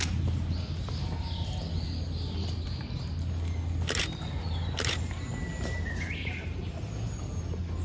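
Outdoor ambience: a steady low hum with small birds chirping, and two sharp clicks about a second apart around the middle.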